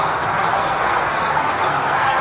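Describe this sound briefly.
Jet engines of an Airbus A320-family airliner running steadily with a faint whine as it rolls along the runway. Small birds chirp repeatedly over the engine noise.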